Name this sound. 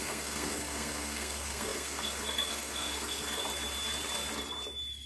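buzzer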